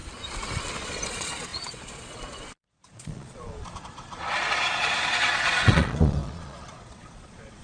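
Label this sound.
weapon mount motor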